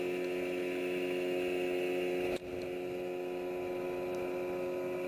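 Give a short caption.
Outboard motor running at a steady pitch, driving a small boat along at cruising speed.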